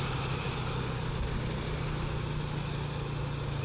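Motorcycle engine running steadily at cruising speed, a low even hum under road and traffic noise.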